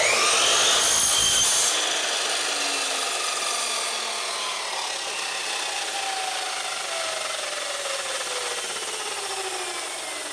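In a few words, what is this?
mitre saw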